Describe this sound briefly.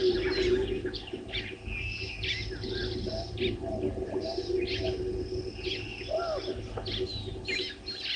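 Many wild birds calling and chirping over one another.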